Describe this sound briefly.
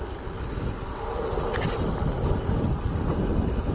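Wind buffeting the microphone of a mountain bike being ridden on a paved road, a steady rough rushing with tyre noise on the asphalt underneath.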